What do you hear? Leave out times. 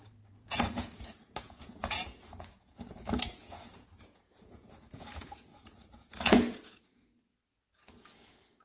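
Pliers cutting and prying at the nickel connection strips between a DeWalt Flexvolt battery's circuit board and its cells: irregular metallic clicks, snips and scrapes, with a few sharper snaps.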